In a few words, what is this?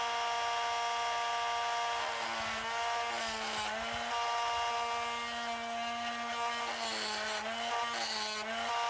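grinder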